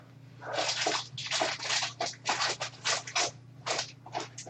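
Soft plastic card sleeves and trading cards rustling as they are handled, in a quick run of short swishes that starts about half a second in.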